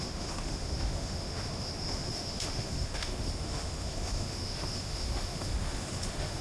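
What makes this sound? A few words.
cricket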